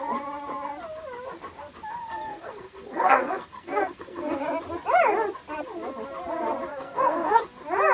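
Day-old komondor puppies whimpering and squeaking: several thin, overlapping calls that slide up and down in pitch, getting louder and shorter from about two and a half seconds in.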